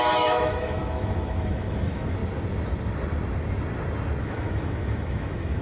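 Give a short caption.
Norfolk Southern freight train's diesel locomotive sounding its air horn in four blasts.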